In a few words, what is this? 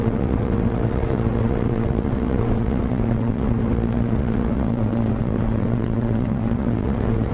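RC airplane motor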